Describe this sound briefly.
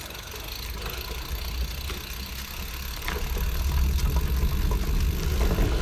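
Bicycle with knobby tyres riding a dirt forest trail.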